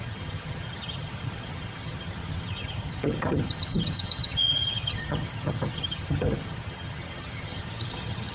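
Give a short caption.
Scattered knocks and clunks of fishing gear and feet against a small aluminium boat's hull, in three short clusters, over a steady low rumble.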